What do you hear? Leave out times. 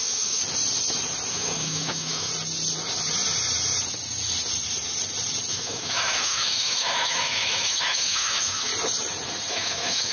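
Steam cleaner gun jetting pressurised steam into a coffee machine's housing.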